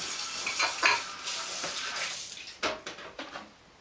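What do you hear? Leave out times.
Tap water running steadily, with dishes and cutlery clinking now and then.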